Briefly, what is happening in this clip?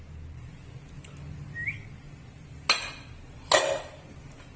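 Aluminium pot lid being handled with a cloth and lifted off: three sharp metal clanks.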